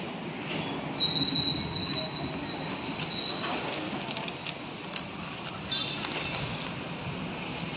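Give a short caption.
Passenger coaches of an Indian Railways express train running past close by as it arrives at a station. Their wheels on the rails give a continuous rumble.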